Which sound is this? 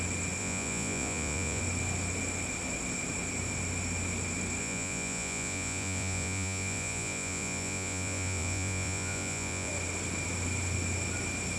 Soundscapes > Nature
250729 2926 PH Breezy night in a calm Filipino suburban area
Breezy night atmosphere in a calm Filipino suburban areas. (take 1) I made this recording at about 1:25AM, from the terrace of a house located at Santa Monica Heights, which is a costal residential area near Calapan city (oriental Mindoro, Philippines). One can hear the atmosphere of this place during a warm breezy night, with light wind in the leaves and plants, crickets and other insects chirping, and in the distance, some machineries, cows mowing, dog barking, and more. Recorded in July 2025 with an Olympus LS-P4 and a Rode Stereo videomic X (SVMX). Fade in/out applied in Audacity.